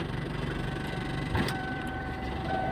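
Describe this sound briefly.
Inside the cabin of a 2006 Kia Sportage CRDi, its diesel engine runs steadily with an even low hum.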